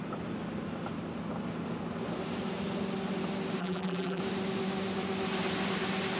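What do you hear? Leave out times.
John Deere 9670 STS combine running as it harvests soybeans, a steady machine hum that grows louder.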